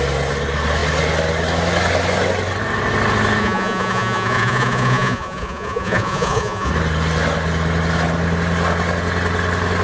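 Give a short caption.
Scania 164L 580's V8 diesel with an open straight-through exhaust, heard from inside the cab while the truck drives.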